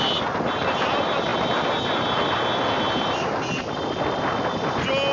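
Motorcycles riding in a procession: engines running under heavy wind noise on the microphone, with a high horn tone held for about three seconds. Just before the end a louder, lower held tone begins.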